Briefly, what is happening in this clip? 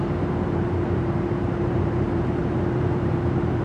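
Steady drone of the passing laker Rt. Hon. Paul J. Martin, a constant machinery hum over an even rushing noise, unchanging throughout.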